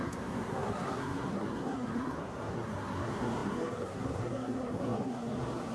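Steady noise of road traffic passing, cars running by, which drops away suddenly near the end.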